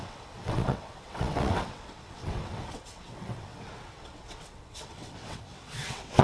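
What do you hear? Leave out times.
Bedding being stripped and a mattress handled: fabric rustling as the covers and sheet are pulled off, with scattered dull knocks and bumps.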